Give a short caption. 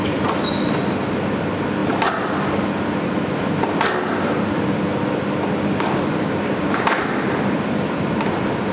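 Squash ball struck by rackets and hitting the court walls during a rally.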